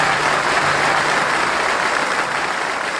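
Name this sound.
applause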